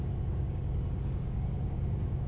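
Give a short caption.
Inside a moving Solaris Urbino 12 III city bus: its Cummins ISB6.7 six-cylinder diesel and ZF EcoLife six-speed automatic gearbox running with a steady low drone, over road noise.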